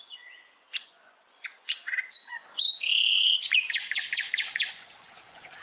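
Small songbird calling: a few short chirps, then a held note about three seconds in and a quick run of repeated notes.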